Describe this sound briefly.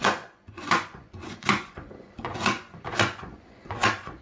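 Kitchen knife chopping carrots into small pieces on a plastic cutting board.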